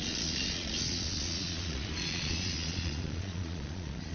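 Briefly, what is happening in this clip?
Loaded double-stack intermodal well cars of a freight train rolling past on a curve. There is a steady low rumble of wheels on rail, with high-pitched wheel-flange squeal coming and going in several spells.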